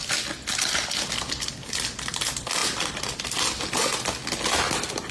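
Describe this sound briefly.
Wrapper of a 2021 Panini Chronicles Football trading-card pack being torn open and crinkled by hand: a dense, irregular run of crackles and rustles.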